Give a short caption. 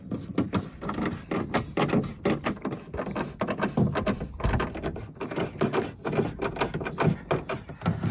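Plastic tailgate trim panel on an Audi A6 C7 being handled, pressed onto its clips and fastened back in place, giving irregular sharp plastic clicks, taps and a few heavier knocks.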